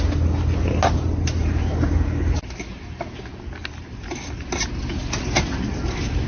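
A few faint clicks and knocks from a hand-held paper cup of iced coffee over a low steady hum. The hum cuts off sharply about two and a half seconds in.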